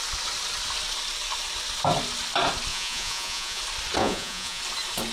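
Chicken pieces frying in a pan of hot oil, a steady sizzle, with three sharp knocks between about two and four seconds in.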